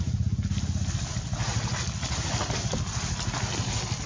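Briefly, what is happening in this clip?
Dry leaf litter rustling and crackling as macaques walk and crawl over it, over a steady low motor-like drone.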